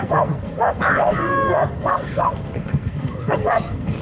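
Repeated short, sharp barks, about ten in a few seconds, a few of them bending into yelps, over a low crowd murmur.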